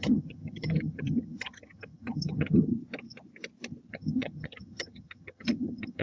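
Irregular light ticks and taps of raindrops on window glass, with a few soft low thumps in between.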